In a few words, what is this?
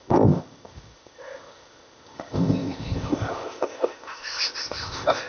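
toy hammer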